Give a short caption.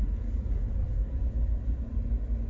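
Car driving slowly on a narrow rough lane, heard from inside the cabin: a steady low rumble of engine and tyres.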